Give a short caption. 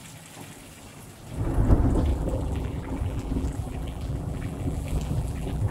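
Heavy downpour hissing steadily.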